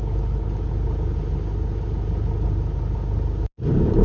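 Steady low engine and road rumble of a car driving in city traffic, heard from inside the car. The sound drops out for an instant near the end and comes back louder.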